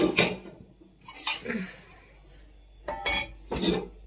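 Steel kitchen utensils and dishes clattering: four sharp clanks and clinks, roughly a second apart.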